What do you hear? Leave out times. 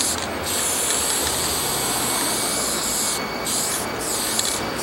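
Aerosol spray-paint can hissing in long bursts with several short breaks, as a large area of a wall is filled in with paint.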